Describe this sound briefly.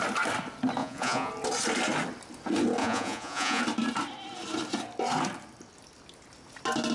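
Metal cooking pots and pans clattering and clanking as they are handled and stacked, in a run of knocks. The clanking pauses briefly.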